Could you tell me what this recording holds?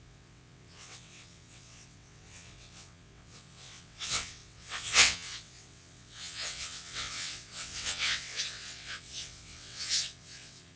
Sharp sounds of gore and flesh gushing. Can be layered underneath a knife stabbing sound to simulate skin and flesh being pierced.